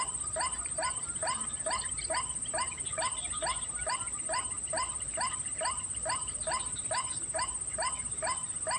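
Recorded call of a white-breasted waterhen (ruak-ruak) played on a loop as a bird lure: short rising notes repeated evenly, about three a second. A steady high whine runs under it.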